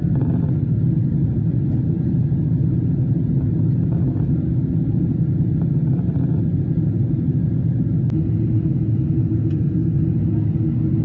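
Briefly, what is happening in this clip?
Steady cabin noise of a jet airliner in flight, heard inside the cabin: the even, low rush of the engines and the air streaming past the fuselage.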